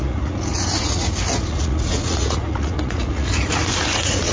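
Adhesive tear strip being ripped off a cardboard shipping box: a tearing of paper tape and card with small crackles, and one sharp click near the end. A low steady hum runs underneath.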